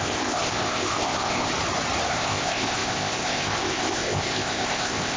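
Shallow mountain stream rushing steadily over rocks and stones.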